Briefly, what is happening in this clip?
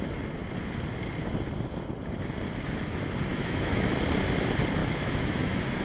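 Rush of wind over the microphone of a camera on a paraglider in flight.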